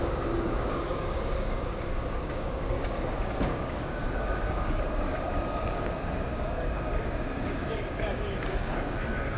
Chiang Kai-Shek Memorial Hall Station, Taipei - SoundWalk
walking into the MRT Station, Sony PCM D50 + Soundman OKM II
台北市 (Taipei City), 中華民國, 4 June 2013